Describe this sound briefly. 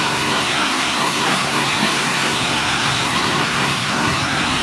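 Steady, even hiss of outdoor background noise.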